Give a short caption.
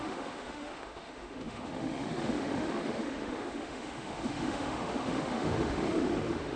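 Sea waves surging onto a shore.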